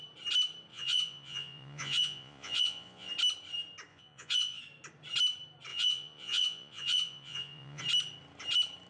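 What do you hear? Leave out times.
Female grey francolin (desi teetar) calling.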